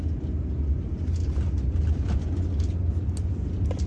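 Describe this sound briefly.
Steady low drone inside a moving coach from its Mercedes-Benz 1626 engine and the road, with small clicks and rustles from a paper cup, plastic lid and cardboard snack box being handled.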